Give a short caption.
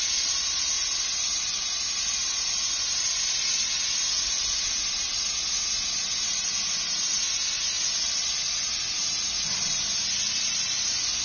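Gravity-feed air spray gun spraying wall paint: a steady, high-pitched hiss of compressed air atomising the paint, unbroken throughout.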